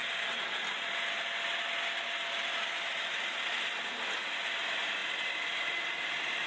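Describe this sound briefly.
Davenport multi-spindle automatic screw machine running steadily: a dense, even mechanical clatter with a steady high whine.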